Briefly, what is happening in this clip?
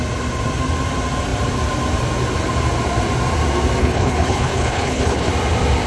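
Red Line electric commuter train (Hitachi AT100) pulling out of the station: a steady rumble of wheels on rail that grows louder, with a faint motor whine rising as it picks up speed.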